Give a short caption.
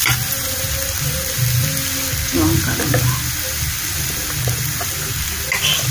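Onion, red chillies and onion-garlic paste sizzling in oil in a non-stick frying pan while a spatula stirs and scrapes them, with scattered clicks and taps of the spatula on the pan.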